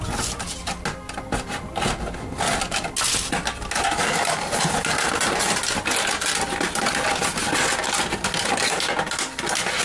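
Cardboard gift box being opened by hand and its clear plastic tray handled: dense, irregular clicks, taps and crinkles of card flaps and thin plastic packaging.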